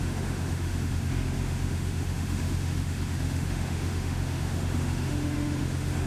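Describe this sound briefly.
The two piston engines of a Partenavia P.68 light twin idling with propellers turning: a steady, low pulsing drone.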